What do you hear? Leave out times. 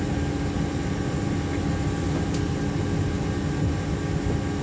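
Steady cockpit hum of a Boeing 737-800 at low power on the stand, a constant rushing noise with several steady tones through it. A few sharp clicks sound now and then.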